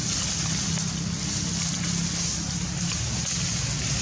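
A steady low rumble of outdoor background noise, with a few sharp crackles of dry leaves scattered through it.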